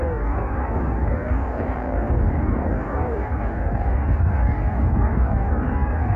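Outdoor ambience with a steady low rumble. A dove coos faintly a few times over it, and faint small-bird chirps come in partway through.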